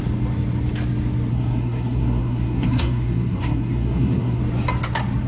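Steady low machine hum with a few light, sharp metallic clicks and taps from handling tools on the resaw's steel frame, a close pair of them about four and a half seconds in.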